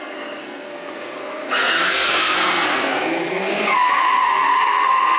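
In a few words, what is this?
race car engine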